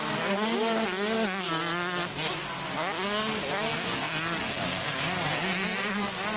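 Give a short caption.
Several two-stroke motocross bikes racing on a dirt track, their engines revving up and down over one another in quick rising and falling pitches as the riders accelerate and back off.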